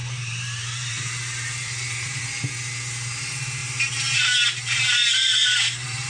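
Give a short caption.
Dremel rotary tool running steadily at a constant speed, its small bit grinding into a carved piece of wood.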